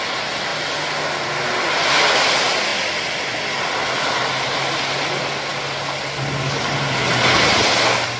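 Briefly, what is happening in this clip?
Small waves breaking and washing up a sandy beach.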